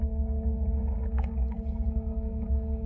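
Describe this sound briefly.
Small boat's motor running at a steady low speed while towing a stand-up paddleboard: an unchanging drone with a steady hum and a heavy low rumble.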